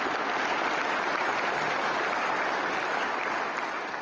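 An audience applauding steadily, dying away near the end.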